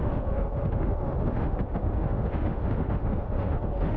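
Wind buffeting the microphone of a handlebar-mounted camera on a moving e-bike: a loud, steady rumble with a faint steady whine underneath.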